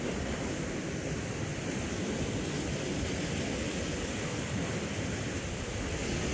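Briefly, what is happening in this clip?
Surf washing and breaking against jetty rocks, with wind buffeting the microphone.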